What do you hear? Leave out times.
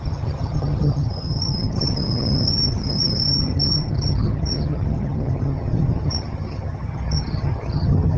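Crickets and other autumn insects chirping in high, thin, pulsing trills, with a few low rumbles of wind on the microphone.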